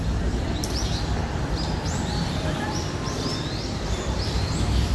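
Small birds chirping: a string of short calls, each rising and falling, about two a second, over a steady low rumble of outdoor background noise.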